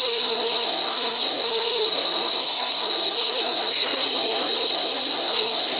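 A single-screw snack pellet extruder running with dough coming out of its die: steady machine noise under a constant high-pitched whine, with one brief click about four seconds in.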